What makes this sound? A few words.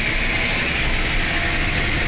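bus engine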